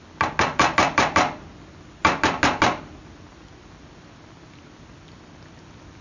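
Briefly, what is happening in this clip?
A wooden spoon knocked rapidly against the rim of a glass baking dish: a quick run of about six taps.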